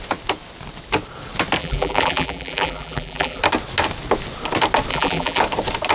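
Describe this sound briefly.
An aftermarket keypad RV door lock and latch being worked by hand, giving a run of irregular light clicks and rattles.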